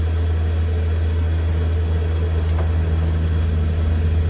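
Steady low electrical hum from the running iMac G3, with a faint click near the middle.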